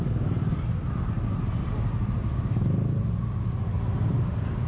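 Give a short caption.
Motorbike engine running steadily close by, a low, even drone.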